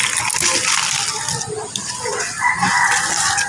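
Leaves and stems rustling and crackling as a hand works through dense foliage to pull plant cuttings, with the sharpest crackles about half a second in.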